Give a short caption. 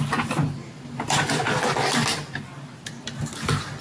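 Small plastic toys and their packaging being handled: an irregular run of crinkling rustles and quick clicks and taps.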